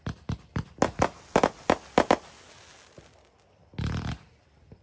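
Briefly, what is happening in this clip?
Fireworks going off.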